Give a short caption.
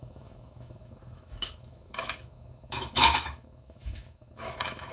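Chopped almonds and pistachios tipped into a nonstick frying pan of melted butter, with about six separate sharp clinks against the pan.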